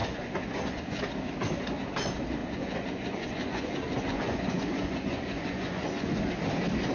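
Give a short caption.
Passenger train running at speed, heard from aboard: a steady rumble and rush of air, with the wheels clicking over rail joints again and again.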